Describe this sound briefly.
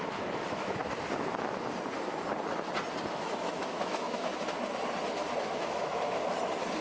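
Sleeper-train carriage running at speed, heard through an open window: a steady rumble and rush of wheels on rail and passing air.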